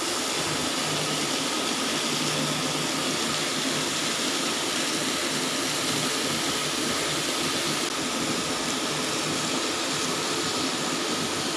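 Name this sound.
sizzling food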